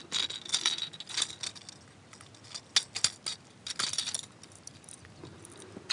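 Metal treble hooks of a Berkley Bucktooth Choppo topwater lure clinking and jingling against fishing pliers in a series of quick, light metallic rattles, as the hooks are worked free of a bass's lower jaw.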